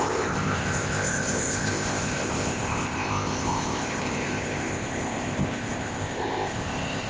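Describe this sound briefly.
Emergency-vehicle siren over steady street traffic noise.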